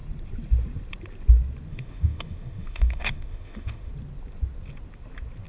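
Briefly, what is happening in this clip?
Muffled underwater sound through a GoPro's waterproof housing: irregular low thumps of moving water against the housing.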